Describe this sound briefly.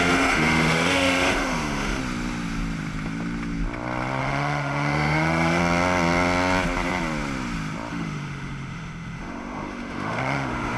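Onboard sound of a dirt-track racing motorcycle engine revving up and easing off as it laps, its pitch repeatedly rising and falling.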